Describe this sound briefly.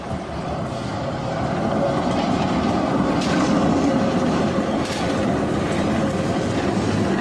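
Articulated tram passing close by, its wheels rumbling and clattering over the rails, with sharp clicks here and there. The sound swells as it passes and fades as it moves away.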